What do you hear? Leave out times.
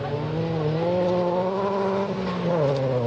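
Folkrace cars' engines running hard on a gravel track.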